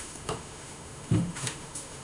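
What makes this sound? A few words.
pouring liquid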